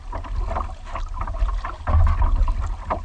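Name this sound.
kayak paddle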